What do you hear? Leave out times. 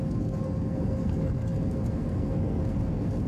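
Airliner's jet engines at takeoff thrust during the takeoff roll, heard inside the cabin. A steady engine whine sits over a loud, even rumble of engine and rolling noise.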